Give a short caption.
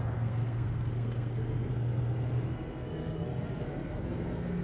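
Ford 6.0 Powerstroke V8 turbo-diesel pickup heard from inside the cab while driving.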